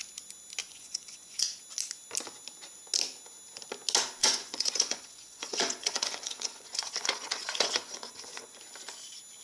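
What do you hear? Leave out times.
Handling of packaging as a coiled Apple Lightning cable is lifted out of its cardboard compartment and unwound.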